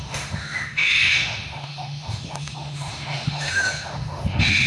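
Two short, harsh screeching animal calls, one about half a second in and another near the end, each loud against a faint background.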